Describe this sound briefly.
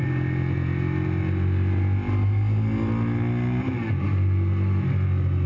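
Honda VTR motorcycle's V-twin engine running steadily at cruising speed, heard from the rider's position over a constant rush of wind and road noise.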